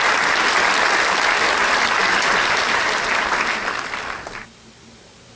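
A crowd applauding: dense clapping that fades out about four seconds in. A single short knock follows near the end.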